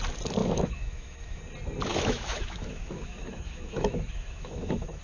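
A hooked fish thrashing and splashing at the surface beside a kayak: one burst of splashing at the start and a second about one and a half seconds in, with smaller splashes after, over a low rumble of wind on the microphone.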